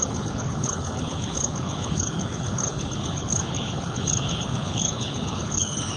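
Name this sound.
insect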